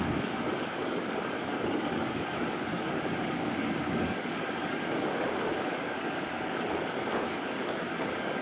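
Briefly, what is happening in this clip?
Yanmar AW70GV crawler combine harvester running as it cuts rice, a loud steady engine hum.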